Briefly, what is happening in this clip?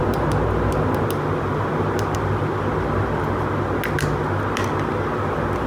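Small hard plastic toy pieces clicking as they are handled and pulled apart.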